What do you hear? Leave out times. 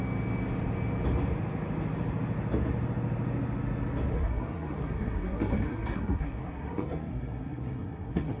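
Tosa Kuroshio Railway 8000 series diesel railcar running along the line, heard from on board: a steady diesel drone with wheels clicking over rail joints now and then.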